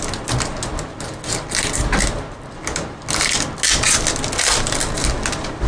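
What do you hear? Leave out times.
Foil trading-card pack wrapper being torn open and crinkled by hand: irregular crackles and rips.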